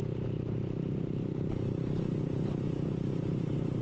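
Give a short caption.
Honda Grom's small single-cylinder four-stroke engine running while riding.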